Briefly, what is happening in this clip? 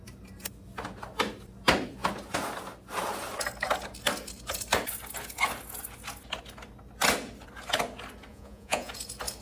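Hard plastic parts of a baby activity centre clicking, knocking and clattering irregularly as its legs are fitted to the tray and the frame is set down on its base.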